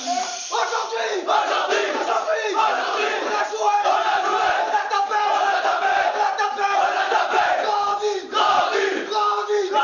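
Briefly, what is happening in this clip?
A group of footballers chanting and singing loudly together in a small room, celebrating a cup win.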